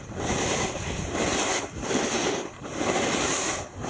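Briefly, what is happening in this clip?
Edges scraping and hissing over hard, icy early-season snow as a rider slides downhill at speed, with wind rushing over the microphone.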